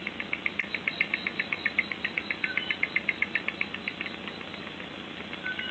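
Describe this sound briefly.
High-pitched chirping: a short drawn-out note.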